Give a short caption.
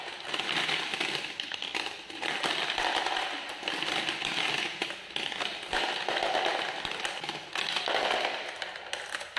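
Glass marbles tumbling out of a toy cement mixer's drum and down its plastic chute into a plastic toy dump truck bed.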